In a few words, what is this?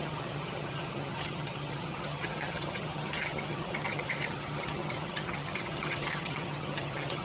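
scissors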